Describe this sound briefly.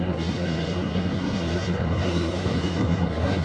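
Two EMD diesel locomotives hauling covered hoppers past, their engines running steadily under load.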